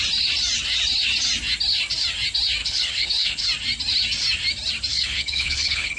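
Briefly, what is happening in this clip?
Jungle bush quail calls: a dense, rapid chirping chorus.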